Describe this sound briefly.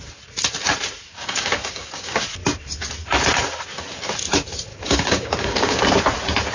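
Dyed gym chalk blocks crushed and crumbled by hand: irregular crunches and sharp snaps over a steady powdery crumbling.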